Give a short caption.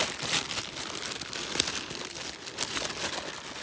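Crinkly rustling and rubbing noises from a phone being handled and moved about.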